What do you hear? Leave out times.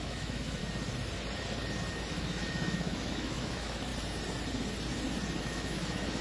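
Military helicopter running on the ground with its rotor turning, a steady engine and rotor noise.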